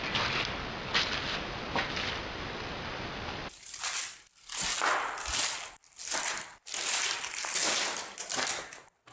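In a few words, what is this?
debris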